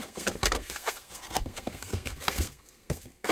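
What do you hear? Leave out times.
Trading cards and foil pack wrappers being handled: cards shuffled and flicked, wrappers crinkled and torn, and the cardboard box handled. It makes an uneven run of rustles, rips and light clicks.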